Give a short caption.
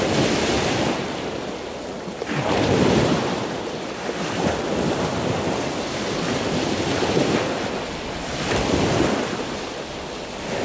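Small sea waves breaking and washing up a sandy beach.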